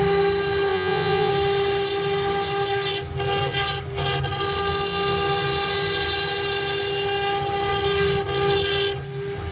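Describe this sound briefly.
Acctek 1212 CNC router spindle running with a steady high whine while its engraving bit grinds into stone, adding a gritty cutting hiss.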